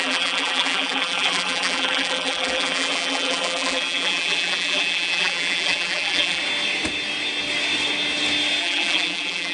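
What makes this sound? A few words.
vacuum cleaner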